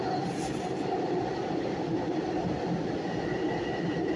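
Long Island Rail Road train running at speed through a tunnel, heard from inside the passenger car: a steady rumble, with a faint high whine coming in about three seconds in.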